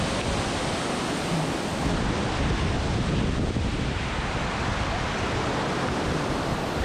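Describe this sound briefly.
Waterfall pouring, a steady rushing noise.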